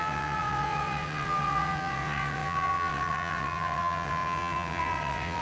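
Fire apparatus siren wailing, its pitch falling slowly and steadily after a quick rise just before, over a steady low drone of traffic.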